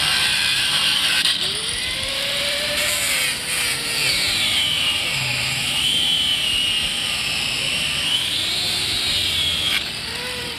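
Electric angle grinder grinding steel on a vehicle frame rail's suspension hanger, a steady high whine over a grinding hiss that dips and rises in pitch as the disc is pressed in, dropping off about ten seconds in.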